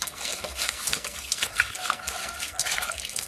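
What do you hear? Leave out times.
Wet hands scrubbing a large fish with salt in a steel bowl of water: irregular splashing, dripping and slapping of the fish against water and metal.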